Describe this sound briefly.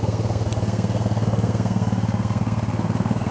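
An engine running steadily at an even pitch.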